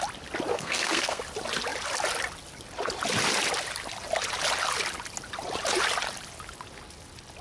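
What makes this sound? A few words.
water splashing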